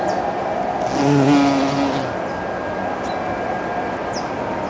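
A bumblebee buzzing in flight for about a second, a steady low-pitched hum starting about a second in, then fading.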